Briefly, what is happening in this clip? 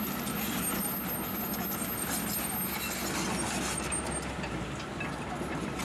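Rumble and wheel noise of a loaded container freight train fading as its last wagons draw away down the line, settling into a steady low rumble with a few faint clicks.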